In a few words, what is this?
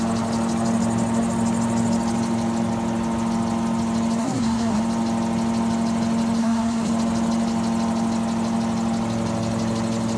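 gyrocopter engine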